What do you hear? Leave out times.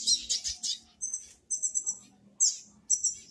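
Small aviary finches chirping: many short, high chirps, often in quick doubled notes, going on without a break.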